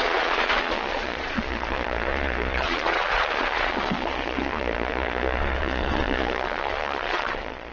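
Sea waves washing in, a rushing noise that swells three times over a low rumble and fades out near the end.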